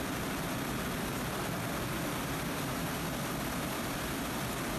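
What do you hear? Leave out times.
Cotton factory machinery running loudly and steadily: a continuous mechanical din with a steady low hum underneath.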